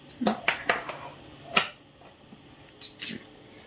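A stainless steel mesh sieve worked over a glass mixing bowl to sift flour: a few scattered light metallic taps and clicks, the sharpest nearly two seconds in.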